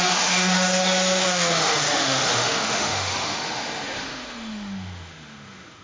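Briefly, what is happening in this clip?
Electric random orbital sander running steadily while sanding a cured UV resin coat on walnut.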